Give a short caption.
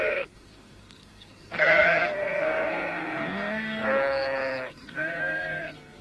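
Sheep bleating over and over.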